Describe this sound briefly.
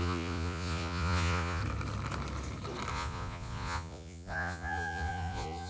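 A rooster crowing.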